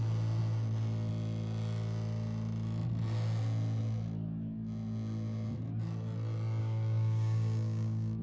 window resonating
heavy window resonance
10 September 2011, 15:12